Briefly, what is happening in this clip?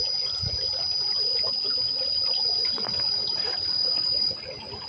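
Water trickling and splashing down the bowls of a tiered stone garden fountain, over a steady high-pitched drone.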